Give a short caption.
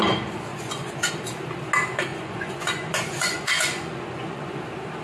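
Metal spoon knocking and scraping against stainless-steel cookware as the last of a pot is scraped out into a frying pan.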